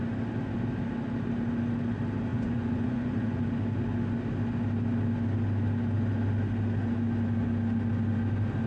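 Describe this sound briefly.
Tractor engine running steadily under way, a deep, even hum that holds one pitch.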